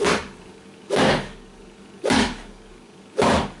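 A long, thin cane swished rapidly through the air from the wrist four times, about once a second, each a short whoosh.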